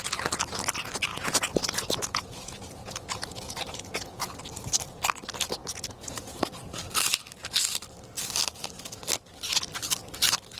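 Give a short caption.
A corgi chewing and crunching food off a plate, a steady run of wet bites and crisp crunches.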